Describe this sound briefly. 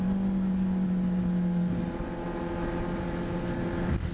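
Motorcycle engine running while riding: its note rises as it accelerates and drops abruptly a few times, over steady wind and road noise.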